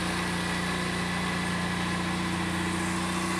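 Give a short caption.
Suzuki Burgman 650 maxi-scooter's parallel-twin engine idling steadily, holding an even pitch with no revving.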